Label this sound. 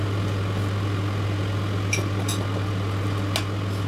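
hum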